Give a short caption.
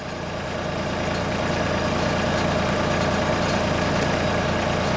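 Cordless circular saw cutting through a wooden truss tail.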